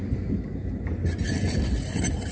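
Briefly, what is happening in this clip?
Articulated low-floor tram rolling past at close range on a tram loop: a continuous low rumble of wheels on rail.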